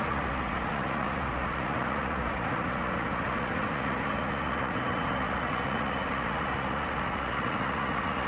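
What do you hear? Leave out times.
Steady drone of jet aircraft engines running on an airfield, with a faint high turbine whine over a constant low hum.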